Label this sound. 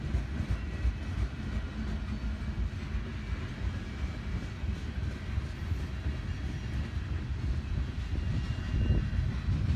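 freight train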